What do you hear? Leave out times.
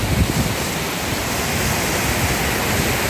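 Mountain stream and waterfall rushing, a steady hiss of water.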